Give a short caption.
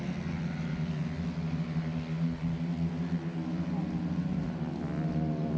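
Several 110 cc kart engines running hard as the karts race round a dirt track. Their pitch rises and falls with overlapping revs as they accelerate out of the corner and pass.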